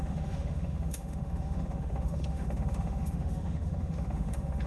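Boat's outboard motor running steadily with a low hum, and water splashing and dripping against the boat with scattered sharp clicks.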